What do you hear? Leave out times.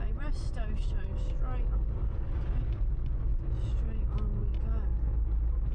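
Inside the cabin of an Austin Allegro 1500 Estate on the move: a steady low engine and road rumble.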